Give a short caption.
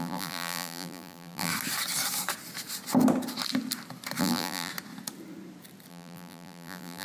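Cardboard packaging being handled and pulled apart: tearing and rustling of cardboard and tape in several bursts, with a few sharp knocks.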